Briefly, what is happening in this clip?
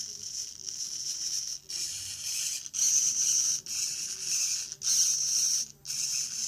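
Small RC steering servo whirring in short repeated bursts as it swings a scale-model bus's front wheels back and forth.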